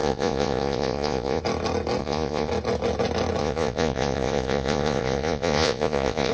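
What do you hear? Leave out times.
Mazda RX-3 rotary (Wankel) engine running at a fast, uneven idle, breathing through open velocity-stack intakes.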